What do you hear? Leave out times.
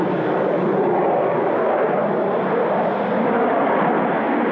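Twin jet engines of a Sukhoi Su-30MK fighter heard in flight: a steady, even rush of engine noise with no marked change in pitch or loudness.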